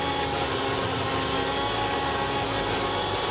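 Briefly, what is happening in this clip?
Electric mixer grinder running with a steady whine, grinding dates and honey into a soft paste.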